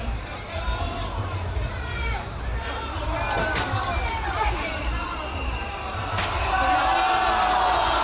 Walk in the alley, Matsu Pilgrimage Procession, Crowded crowd